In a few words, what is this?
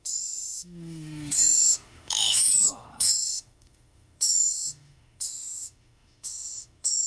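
parrot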